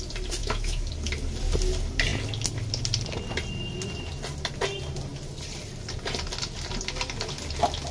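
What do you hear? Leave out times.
Fish pieces shallow-frying in hot oil in a kadai, a steady dense sizzle, with a few sharp clinks of a metal slotted ladle against the pan as they are turned.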